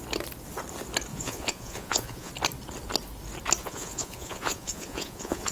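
A person chewing food close to the microphone: many short, irregular wet mouth clicks, several a second.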